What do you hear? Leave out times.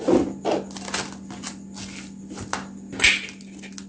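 Scattered clicks, light rustles and knocks from handling a glass bowl of raw chicken.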